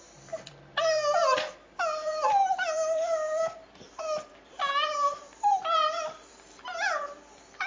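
Adult Cavalier King Charles Spaniel whining: a string of about eight drawn-out, high whines, each wavering up and down in pitch.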